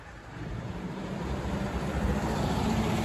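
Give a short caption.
Rear-loading garbage compactor truck driving past close by.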